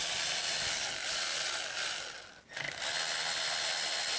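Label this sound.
electric ratchet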